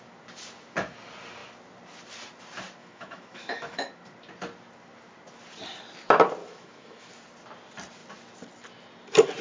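Handling noises at a table: scattered knocks and clinks of objects being picked up and set down, with light rubbing between them. The loudest knocks come about six and a half seconds in and near the end.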